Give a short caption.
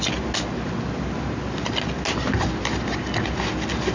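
Trading cards being handled and flipped through one at a time: sparse, light clicks and snaps.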